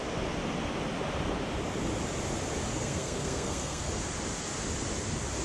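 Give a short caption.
Steady rush of a waterfall and the white-water stream running among the boulders below it.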